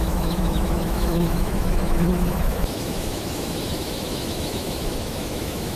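Outdoor nature ambience. A low steady hum with faint high chirps cuts off suddenly a little over two seconds in and gives way to quieter ambience with faint high chirping.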